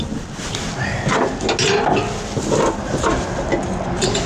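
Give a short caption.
Metal clanks, knocks and scrapes from handling a 100-pound steel propane cylinder.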